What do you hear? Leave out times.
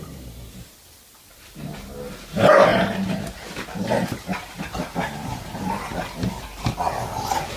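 Two English pointers play-fighting.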